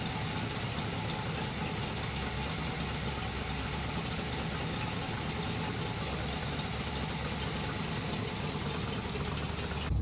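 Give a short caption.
Freshly built 350 Chevy small-block with a Comp Cams 294S solid-lifter cam running on a test stand through open stainless headers and a muffler.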